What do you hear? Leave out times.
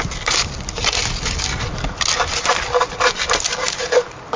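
Wood campfire crackling as burning logs are pushed and shifted with a stick, giving many irregular sharp snaps and knocks.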